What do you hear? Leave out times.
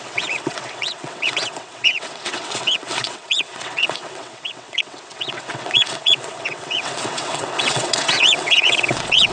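Newly hatched common goldeneye ducklings peeping: many short, high cheeps, one after another.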